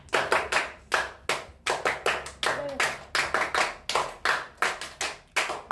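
Group of boys clapping their hands in a steady rhythm, about three claps a second.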